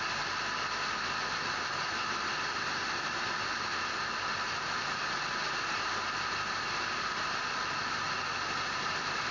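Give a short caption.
Large marine diesel engine running steadily in a ship's engine room: a loud, unchanging drone with steady high tones over it.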